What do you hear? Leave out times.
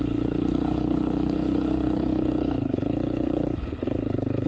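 2018 KTM 350 XC-F dirt bike's single-cylinder four-stroke engine running steadily under load at moderate revs, the revs dipping briefly a few times as the throttle eases.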